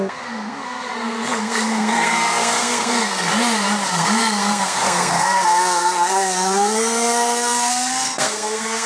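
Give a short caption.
Renault Clio R3 rally cars' 2.0-litre four-cylinder engines at high revs, several passes cut together.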